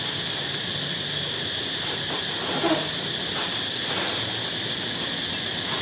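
Steady high-pitched chirring of insects, with a few faint rustles about two and a half to three and a half seconds in.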